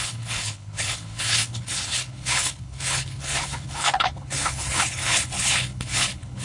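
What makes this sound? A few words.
broom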